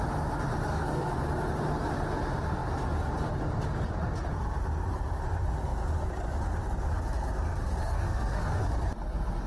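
Heavy six-wheeled military trucks driving slowly past, their engines running steadily. The sound changes abruptly near the end as the next truck comes on.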